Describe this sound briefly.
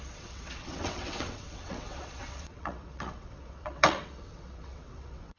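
A spatula stirring and scraping in a skillet on a gas stove.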